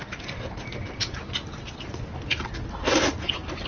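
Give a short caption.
Close-up mouth sounds of a person eating spicy noodles.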